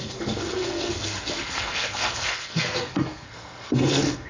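Cleaver chopping through a crisp sesame-and-nut slab onto a wooden board: a few separate knocks, most of them in the second half.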